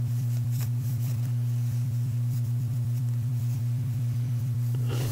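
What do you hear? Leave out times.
A steady low hum throughout, with faint small clicks and fabric handling as a closed metal hemostat pokes out the corners of a sewn cotton pocket.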